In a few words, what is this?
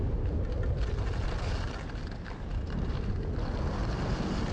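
wind noise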